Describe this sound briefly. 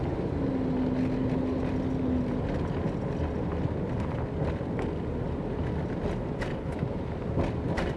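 A car driving through city traffic, heard from inside the cabin: steady engine and road rumble throughout.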